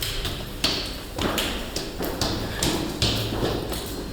Frappant. Treppenhaus zur Schülerausstellung. 31.10.2009 - Große Bergstraße/Möbelhaus Moorfleet
Frappant Treppenhaus zur Ausstellung 11